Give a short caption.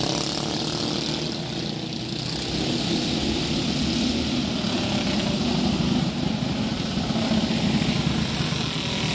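Engines of several small racing vehicles running on a dirt track, a steady drone that rises and falls in pitch as they accelerate and slow through the turns.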